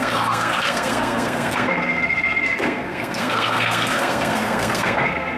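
Cyril Bath 150-ton mechanical press brake running through its stroke twice. Each stroke is a swelling hiss of air from its air-tripped clutch and brake, ending in a sharp click, over the steady hum and whine of the running machine.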